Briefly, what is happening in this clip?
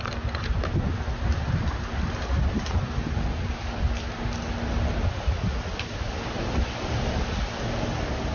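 Wind rumbling on a phone microphone, with scattered clicks and knocks as the phone is handled and fixed to a mount.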